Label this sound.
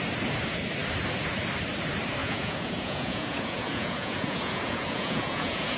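waterfall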